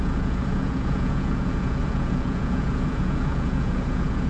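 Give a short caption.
Front-loader tractor's engine running steadily, heard from inside the cab, with an even low hum.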